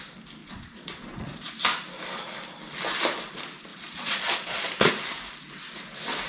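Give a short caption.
Packaging around a pack of sprats being handled and opened.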